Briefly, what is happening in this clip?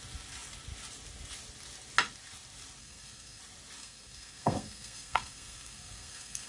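Shrimp frying in a pan without oil, sizzling in their own liquid, while a metal spoon stirs them.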